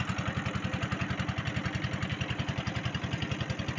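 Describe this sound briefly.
Boat engine running steadily, with a fast, even chugging that holds without change.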